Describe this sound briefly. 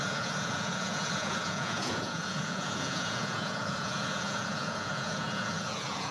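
Handheld butane-cartridge blowtorch burning with a steady hiss while brazing copper refrigerant pipes in a chest freezer's compressor compartment.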